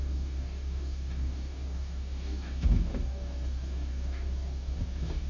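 BMW 440i convertible's folding metal hardtop retracting into the boot, its mechanism working over a steady low rumble, with a single loud thud about two and a half seconds in as the roof panels and boot lid move into place and a few lighter knocks after.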